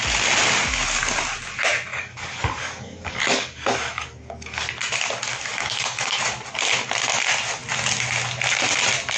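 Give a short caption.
Plastic mailer pouch, cardboard box and clear plastic bag crinkling and rustling as they are opened by hand, with a few sharp cracks.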